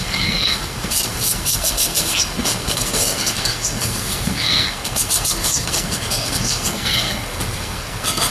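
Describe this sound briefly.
Charcoal stick scratching faintly across drawing paper in several runs of quick back-and-forth strokes, with pauses between them.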